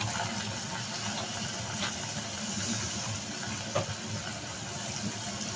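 Steady hiss of a pot of seasoned chicken heating on the stove as it starts to steam, with a few faint light clicks.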